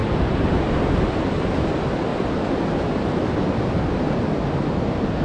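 Ocean surf breaking along a sandy beach, a steady wash of noise, with some wind on the microphone.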